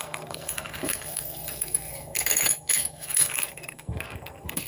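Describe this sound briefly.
Sequins and small plastic pieces rattling and clinking as they are shaken out of a zippered coin purse, along with the purse's metal ring and zipper jingling. It comes in three clattering bursts.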